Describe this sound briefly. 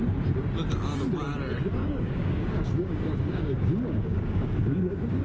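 Steady road and engine noise inside a moving car's cabin, with indistinct voices talking over it.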